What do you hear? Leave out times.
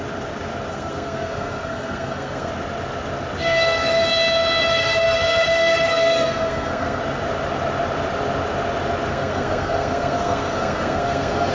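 Two diesel locomotives, a TEM7 and a ChME3, running with a steady engine drone that grows louder as they approach.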